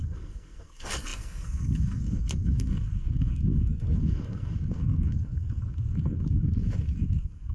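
Wind buffeting the microphone on open water, a low irregular rumble that swells about one and a half seconds in. Two sharp clicks come near the start.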